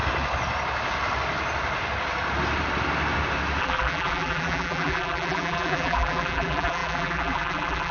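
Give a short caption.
A 120 hp farm tractor's diesel engine runs steadily under load as it pulls a disc plough through the soil. It grows slowly fainter as the tractor draws away.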